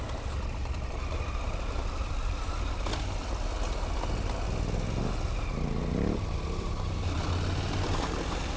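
KTM Adventure R motorcycle engine running at low speed on a gravel track, heard from on the bike with steady road and wind noise. The engine revs rise briefly twice around the middle.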